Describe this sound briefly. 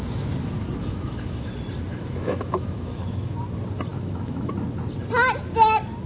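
Steady low background rumble and hiss.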